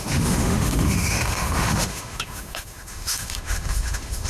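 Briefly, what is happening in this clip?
Full-suspension mountain bike ridden over a rough dirt trail: tyres rumbling and the bike rattling and clicking over bumps.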